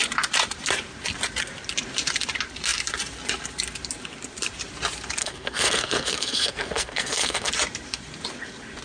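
Plastic packaging being torn open and crinkled by hand: a scatter of sharp crackles and rustles, busiest a little past halfway.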